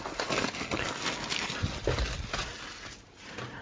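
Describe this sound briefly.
Plastic shrink-wrap crinkling as it is pulled off a cardboard trading-card booster box, with scattered clicks and knocks of the box being handled.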